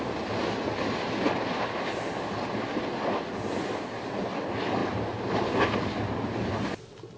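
Molten lava churning and spattering in the lava lake of an active volcano: a rough, surging rush like surf, with sharper spurts. It cuts off suddenly about six and a half seconds in, leaving a much quieter hiss.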